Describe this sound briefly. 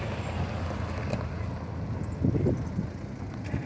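Outdoor street ambience: a steady low rumble of wind on the microphone with a vehicle engine running nearby.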